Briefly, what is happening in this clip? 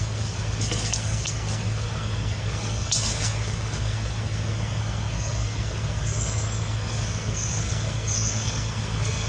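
Steady low hum under a noisy background.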